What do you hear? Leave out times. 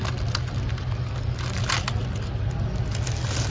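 Handling of packaging: plastic crinkling and small clicks.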